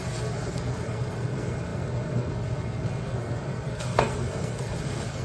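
Beaten egg sizzling softly as it is poured into a hot wok of stir-fried tofu, natto and garlic chives, over a steady low hum. About four seconds in, a spatula knocks against the wok with a short ringing scrape.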